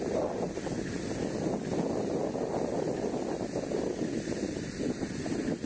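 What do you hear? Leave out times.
Skis hissing and scraping over snow on a downhill run, with wind rushing over the microphone.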